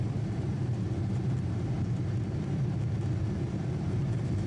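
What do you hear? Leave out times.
Steady low rumble of a Boeing 747-8's GEnx engines and the airflow around it, heard inside the passenger cabin near the wing during descent.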